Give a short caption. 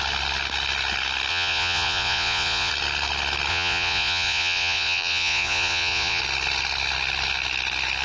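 New Holland TS6.125 diesel tractor engine running steadily under load while pulling a plough through the soil.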